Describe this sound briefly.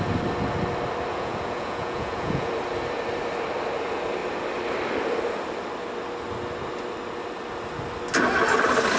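Diesel multiple unit of the Serbian class 711 standing with its underfloor machinery running at close range: a steady hum.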